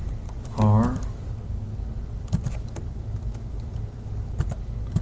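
Computer keyboard keystrokes: a handful of separate, unevenly spaced clicks as characters are typed.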